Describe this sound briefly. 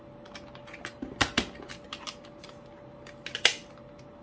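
A CARL handheld six-ring hole punch and its plastic punch guide clacking as diary refill sheets are lined up and punched: a dozen or so sharp clicks spaced unevenly.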